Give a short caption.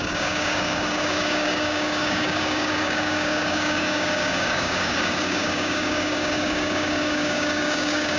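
The Cummins diesel engine of an amphibious manure-lagoon agitation boat runs steadily under load, driving its pump as it churns the slurry.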